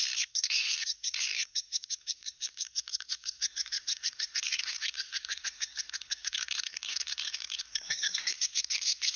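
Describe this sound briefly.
Swiftlet call track.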